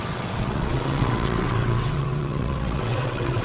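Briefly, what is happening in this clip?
Small motorcycle engine running steadily, growing louder as it comes closer.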